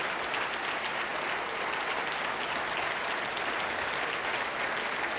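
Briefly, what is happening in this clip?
Large audience applauding, a steady dense clapping that carries on without a break.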